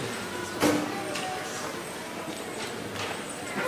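Low murmur of voices chatting in a large hall, with a few scattered sharp knocks; the loudest knock comes about a second in.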